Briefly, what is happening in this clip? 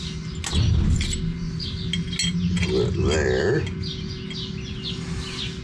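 Drum brake shoes and small brake hardware being handled: scattered clinks and knocks.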